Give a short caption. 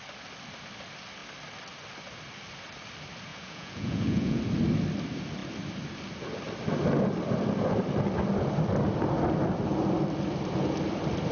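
Thunder over steady rain.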